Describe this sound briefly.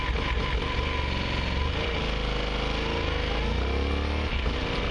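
Motorcycle running while ridden through traffic.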